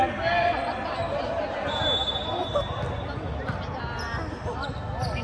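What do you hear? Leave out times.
Men's volleyball rally in a large sports hall: players shouting and calling to each other, with sharp knocks of the ball being struck and landing on the court. The hall echoes.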